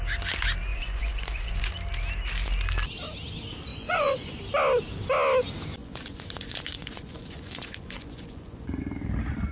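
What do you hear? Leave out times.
A run of short wild-animal sound clips cut together.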